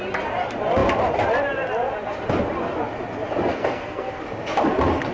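Bowling alley din: crowd chatter and voices, with several sudden knocks and thuds of bowling balls and pins on the lanes.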